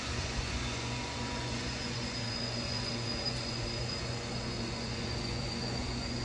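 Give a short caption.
R46 subway train standing at the platform with a steady low hum.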